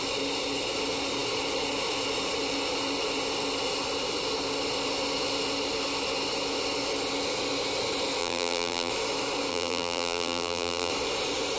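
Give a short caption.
Boeing 777-200ER turbofan engines running steadily on the ground during an engine run-up: a loud, constant whine over a rushing hiss.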